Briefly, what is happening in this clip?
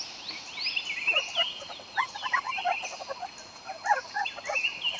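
A dense chorus of birds chirping, many quick high calls repeating over and over.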